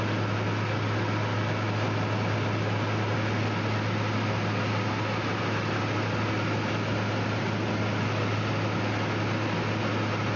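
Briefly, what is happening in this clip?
Steady, loud drone of a light aircraft's engine and propeller in cruise, heard inside the cabin: a low hum under a constant wash of engine and airflow noise.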